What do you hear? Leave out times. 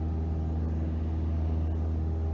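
Cessna 172K Skyhawk's four-cylinder engine and propeller at takeoff power, heard from inside the cabin.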